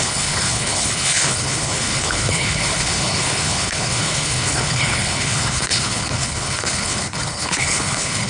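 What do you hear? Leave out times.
Outdoor ambience of steady insect buzzing.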